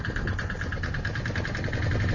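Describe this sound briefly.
Small fishing boat's engine running steadily at low speed: a fast, even beat under a steady high-pitched drone.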